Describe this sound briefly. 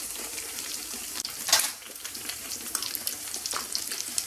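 Apple beignets frying in shallow oil in a frying pan over medium heat: a steady crackling sizzle.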